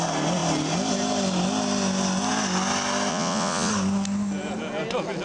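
Rally car engine running hard as the car goes past on the stage, its revs rising and falling with gear changes, then dropping away about three and a half seconds in. A few sharp clicks follow near the end.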